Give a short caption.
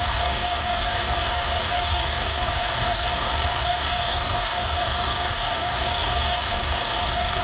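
Film projector running steadily: an even mechanical whir with a constant pitched hum and a low, fine clatter from the film transport.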